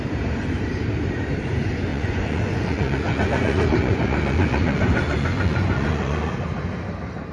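Double-stack intermodal well cars of a freight train rolling past, steel wheels clattering on the rails. The noise peaks about halfway through, then fades as the last cars go by.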